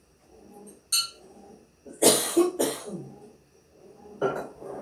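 A short sharp click about a second in, then a person coughing twice in quick succession.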